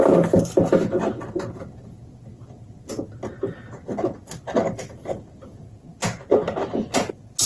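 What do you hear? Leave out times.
Handling noise as a 3D-printed plastic display enclosure with adhesive squares is worked onto a laser engraver's metal frame.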